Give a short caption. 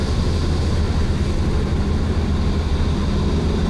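Automatic car wash heard from inside the car: water streams over the glass over a steady low machine hum.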